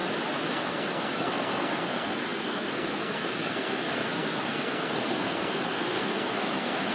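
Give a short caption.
Mountain stream rushing steadily and loudly.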